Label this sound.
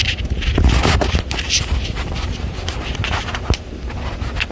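cat paws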